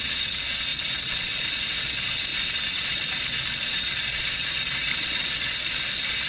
between the Lincoln Park Zoo and the Lincoln Park Conservatory